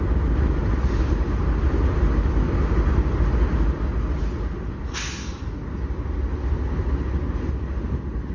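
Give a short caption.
A GE C44-9W diesel locomotive idling with a steady low rumble.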